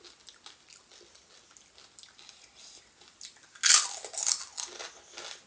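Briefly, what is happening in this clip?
Close-miked mouth sounds of eating panipuri: faint chewing.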